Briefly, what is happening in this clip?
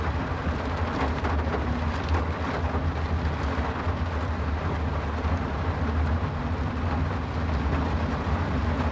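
A car driving in the rain: a steady low rumble of road and engine under an even hiss of rain and wet tyres.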